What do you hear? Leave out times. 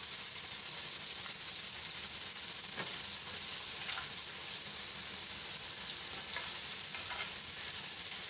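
Flour-dredged squirrel pieces frying in hot shortening in a skillet.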